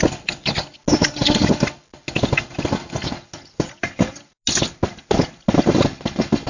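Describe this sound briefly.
Hand work on a pit bike seat pan with foam padding.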